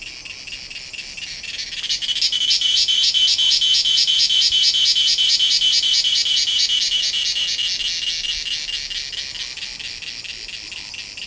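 Cicadas singing: a loud, high, rapidly pulsing buzz that swells about one and a half seconds in, holds, then slowly fades over the last few seconds.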